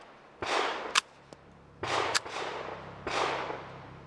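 Sig P320 9mm pistol firing four shots, each a little over a second apart, with sharp clicks between them.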